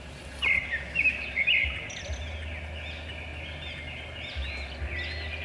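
Small birds chirping in a string of quick, high calls, loudest about half a second in, over a steady low hum.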